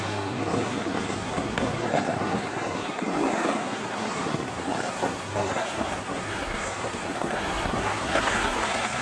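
Wind buffeting the microphone and skis sliding over packed snow while skiing downhill: a steady rushing hiss.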